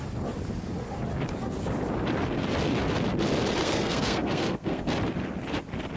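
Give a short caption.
Wind buffeting the camera microphone.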